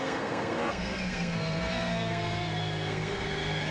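Race car engines: about a second of cars passing, then a steady onboard engine note whose pitch slowly climbs as the car accelerates.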